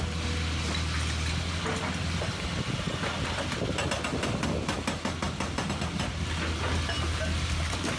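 Atlas Copco hydraulic breaker on a Caterpillar excavator hammering rock, over the excavator's steady diesel engine running. The blows come fast and sharp, several a second, and are most distinct for about two seconds from about halfway in.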